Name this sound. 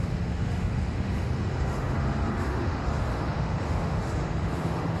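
bird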